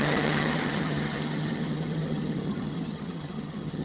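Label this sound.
ocean waves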